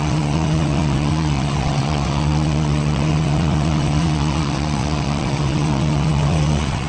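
A steady engine hum holding one pitch over a low rumble, stopping near the end.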